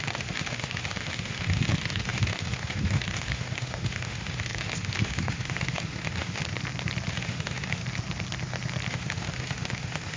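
Steady rain falling: a dense, even crackle of drops, over a low rumble that swells briefly about one and a half seconds in.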